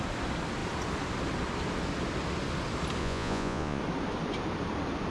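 Rushing stream or river water: a steady, even rush.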